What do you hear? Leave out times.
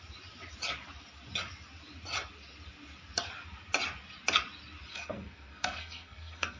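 Bitter melon slices being stir-fried in a wok: a metal utensil stirs and scrapes the pan with sharp clinks, over faint sizzling.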